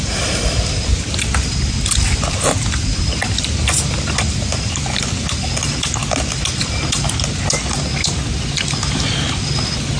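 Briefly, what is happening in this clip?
People eating, with scattered sharp clicks and crunches of chewing and of food and spoons being handled, over a steady low rumble.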